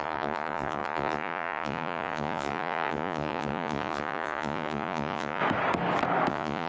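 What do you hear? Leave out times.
Flamenco zapateado.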